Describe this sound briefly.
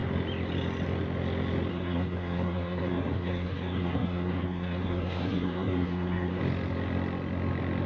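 Steady engine hum and road noise from a vehicle cruising at an even speed on a paved road.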